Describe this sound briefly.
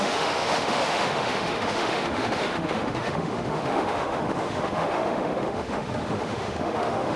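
Strong onshore wind buffeting the microphone over heavy storm surf breaking on the beach.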